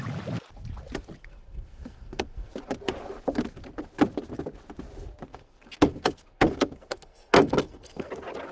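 Trout splashing and churning at the pond surface, cut off abruptly under a second in. Then a run of sharp knocks and wet slaps, the loudest near the end: trout tipped from a landing net into a plastic tub, flapping against the net and the tub's sides.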